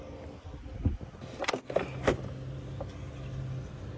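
A car engine running with a steady low hum, joined by a few sharp knocks and clicks around the middle.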